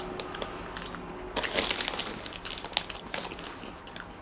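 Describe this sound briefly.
Crunching and chewing on Andy Capp's Fire Fries snack sticks, with the snack bag crinkling now and then.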